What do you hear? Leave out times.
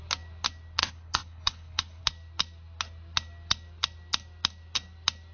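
Small ball-peen hammer tapping a gear puller clamped on a stuck cast-iron hand wheel, steel on steel, to shock the wheel loose from its shaft.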